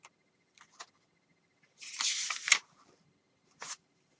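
Magazine in a clear plastic sleeve being handled: a couple of faint taps, then a short crinkling rustle of plastic for under a second about two seconds in, and another brief rustle near the end.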